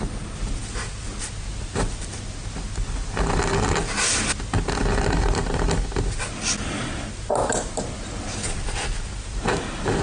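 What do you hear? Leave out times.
Steel G-pen dip nib scratching across paper in short, irregular inking strokes.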